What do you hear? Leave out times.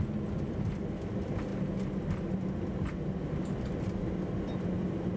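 Cabin noise inside an Airbus A321 rolling on the ground after landing: a steady rumble from the landing gear and engines.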